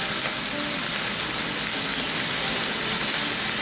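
Diced pork and mushroom-and-dried-shrimp filling sizzling steadily in hot oil in a non-stick frying pan, the meat freshly added to the pan.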